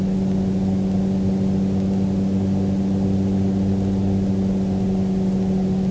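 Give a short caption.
Magni M24 gyrocopter's engine and propeller droning steadily in cruise, heard from inside the enclosed cockpit: a constant, muffled hum at one pitch, with no change in engine speed.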